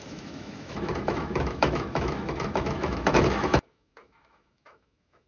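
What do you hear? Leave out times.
Minced beef sizzling in a steel frying pan on a camp stove.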